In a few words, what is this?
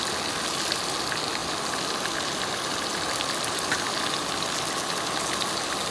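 camp stove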